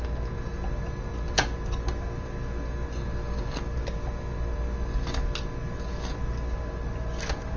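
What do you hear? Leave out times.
Carving knife slicing thin chips from a basswood block by hand: a run of irregular, crisp cutting strokes.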